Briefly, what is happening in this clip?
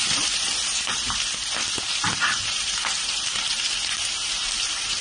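Sliced onions and dried red chillies sizzling in plenty of oil in a kadai, with a steel ladle now and then scraping and clinking against the pan as they are stirred.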